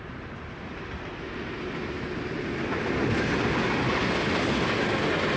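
ČD Cargo freight train approaching, its rumble growing steadily louder, then passing at close range from about three and a half seconds in with a sudden loud rush of wheels on rails.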